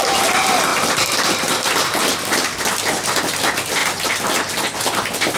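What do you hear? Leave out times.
Audience clapping and cheering.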